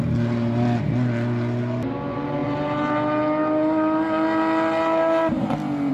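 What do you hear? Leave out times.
Race car engines at high revs as cars pass on the circuit. The pitch climbs through each gear and drops at the shifts, and the sound changes abruptly several times as one pass gives way to another.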